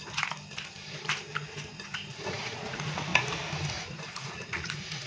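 Raw chicken pieces wet with lemon juice and ginger-garlic paste squelching as a hand mixes them in a glass bowl, in short irregular squishes.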